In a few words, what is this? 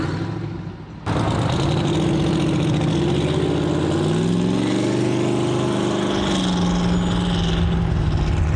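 truck engine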